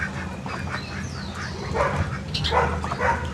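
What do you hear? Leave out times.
Domestic ducks quacking.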